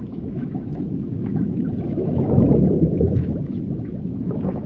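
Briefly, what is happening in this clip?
Muffled underwater sound of moving water, low and swelling in waves.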